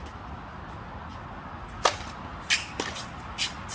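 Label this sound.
tennis racket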